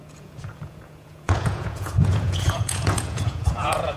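Table tennis rally: the celluloid-type plastic ball clicks sharply off rubber-faced rackets and the tabletop, several hits a second, starting about a third of the way in after a quiet pause. Low thuds of the players' feet sound among the hits.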